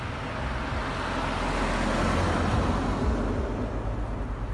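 A car driving past close by, its tyre and engine noise swelling to a peak about halfway through and then fading away.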